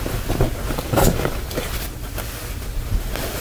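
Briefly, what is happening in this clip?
Scattered knocks and rustling.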